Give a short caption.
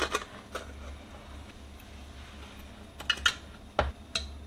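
Kitchen handling sounds on a countertop.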